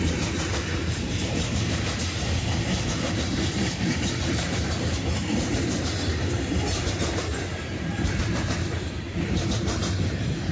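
Freight cars of a BNSF coal train rolling past close by: a steady, loud rumble of steel wheels on rail, with many small clicks of the wheels over the track.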